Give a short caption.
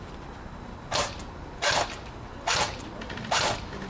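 Airsoft gunfire: a faint click.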